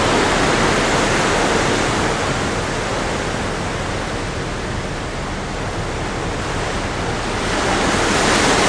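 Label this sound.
wind and sea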